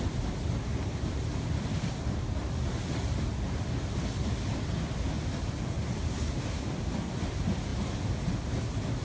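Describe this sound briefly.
Wind buffeting the microphone over the steady rush of water along the hull of the paddle steamer Rhône under way, with a low rumble beneath.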